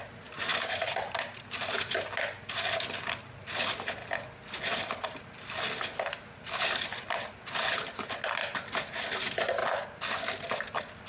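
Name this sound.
fortune sticks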